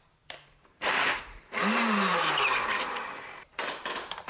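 Countertop blender running in two short pulses on a thick pâté mixture: a brief burst about a second in, then a longer run whose hum falls in pitch and fades. A few sharp clicks of the plastic jar follow near the end.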